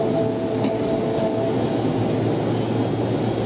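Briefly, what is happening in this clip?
Osaka Municipal Subway train standing at the platform with its onboard equipment running.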